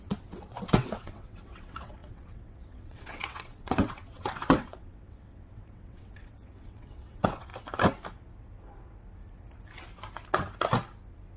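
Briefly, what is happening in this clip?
Intermittent handling noises from popcorn packaging: foil crinkling and cardboard canisters being moved and knocked.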